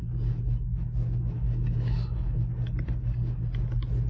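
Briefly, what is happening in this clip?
Pause in the lecture: a steady low electrical hum and room noise.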